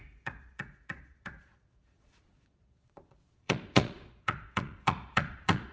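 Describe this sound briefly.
Claw hammer tapping a brass furniture tack into a pilot hole in the top of a turned wooden chess piece.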